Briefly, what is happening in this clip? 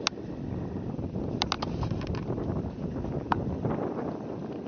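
Wind buffeting the microphone outdoors, a gusty low rumble that rises and falls, with a few sharp clicks from the camera being handled.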